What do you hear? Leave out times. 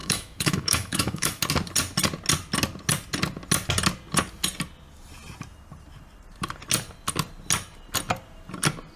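Hydraulic floor jack being pumped by hand to take the engine's weight.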